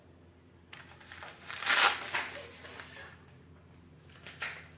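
Rustling and crinkling as a fishing rod and its fabric rod bag are handled and moved, loudest about two seconds in, with a few light clicks near the end.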